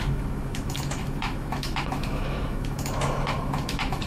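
Computer keyboard keys and mouse buttons clicking in an irregular scatter of faint, sharp taps, including a held Ctrl key with mouse clicks used to pick a shortest-path edge selection.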